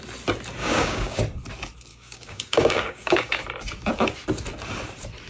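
Paper pages rustling as a book is leafed through, with a few light handling clicks and taps.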